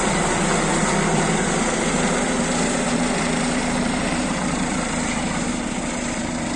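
Helicopter flying overhead, a steady rotor and engine noise that slowly fades as it moves away.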